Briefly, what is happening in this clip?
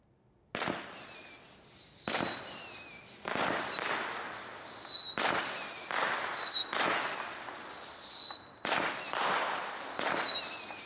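Aerial fireworks going off.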